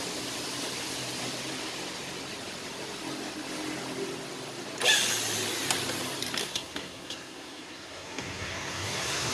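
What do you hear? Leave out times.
Corded electric drill used as a screwdriver on the plastic evaporator housing of a Kia Picanto, whirring in short runs as screws are driven out, with sharp knocks and rattles of the plastic housing between runs.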